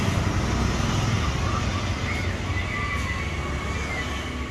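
Low rumble of passing road traffic, easing off near the end.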